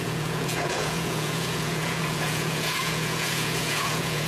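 Wooden spoon knocking and scraping in a steel pot as raw ground beef is worked into frying mushrooms: one sharp knock about a second in, then several scraping strokes. A microwave oven hums steadily underneath.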